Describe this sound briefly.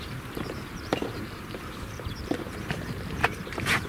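Distant voices and shouts of players across outdoor soft tennis courts, with scattered sharp pops of soft tennis balls being hit or bounced.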